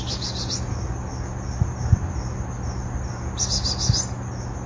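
Insect trilling in high-pitched bursts of about a second, once at the start and again near the end, over a steady low hum.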